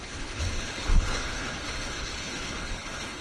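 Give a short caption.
Rushing whitewater of a big river rapid at high flow, churning around a kayak, with wind on the action-camera microphone.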